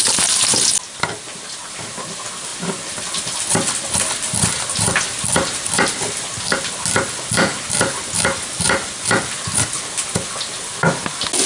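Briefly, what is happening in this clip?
Sliced shallots and green chilies sizzling in hot oil in a metal wok, stirred with a wooden spatula.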